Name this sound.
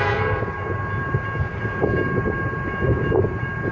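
train horn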